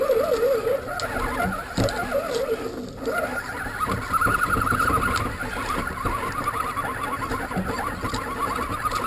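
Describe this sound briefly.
Electric motor and gear drivetrain of an Axial 1/10-scale RC crawler whining, its pitch wavering up and down with the throttle, as the truck churns through shallow water with splashing.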